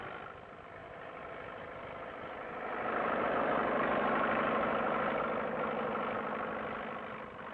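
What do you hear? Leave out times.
Engines of road-building machinery, a crawler bulldozer and a dump truck, running under load.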